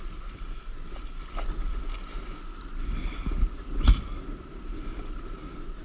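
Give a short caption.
Seawater lapping and sloshing around a stand-up paddleboard, with wind rumbling on an action camera's microphone.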